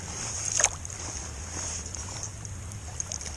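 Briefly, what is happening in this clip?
Light splashing and dripping of lake water as a large Lahontan cutthroat trout is handled and lowered back into the water.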